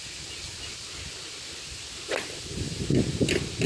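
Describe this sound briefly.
Wind gusting over the microphone in low, rumbling swells.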